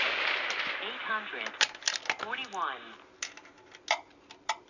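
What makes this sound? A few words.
rifle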